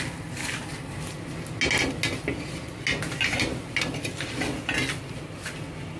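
A frying pan being tilted and shifted on a gas stove's metal grate to spread hot oil, giving a run of clinks and scrapes of metal on metal from about one and a half seconds in, loudest at the start. A steady low hum runs underneath.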